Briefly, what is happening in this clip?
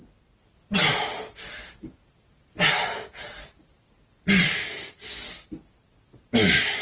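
A man breathing hard through a set of push-ups.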